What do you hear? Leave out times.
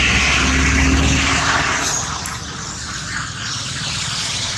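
An engine passing by.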